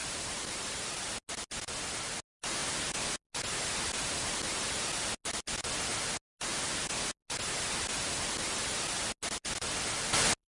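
Television static hiss, broken by short silent dropouts about a dozen times as a glitch effect, with a brief louder burst just before it cuts off near the end.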